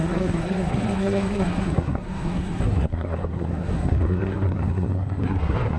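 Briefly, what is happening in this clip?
DJI Phantom quadcopter's motors and propellers buzzing steadily close to the microphone.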